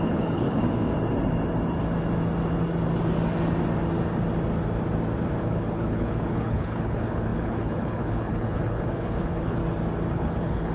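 Alstom R160A-1 subway train running away down the tunnel after bypassing the station: a steady rumble with a low hum, easing off slowly.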